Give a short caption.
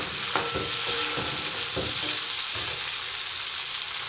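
A few short clicks.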